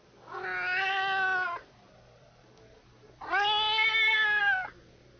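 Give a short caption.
Cat meowing.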